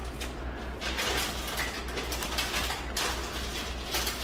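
Adhesive vinyl stencil being peeled off a ceramic bisque plate: faint, irregular rustling strokes, a few in a row, over a low steady hum.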